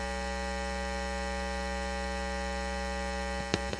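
Steady electrical mains hum, buzzy with many overtones and unchanging in level. A single sharp click sounds near the end.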